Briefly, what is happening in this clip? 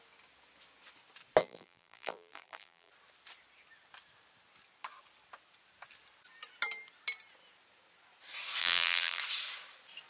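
Scattered sharp knocks and clinks.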